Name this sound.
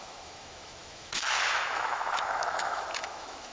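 rifle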